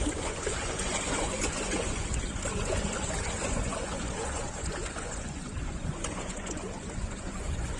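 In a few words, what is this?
lake waves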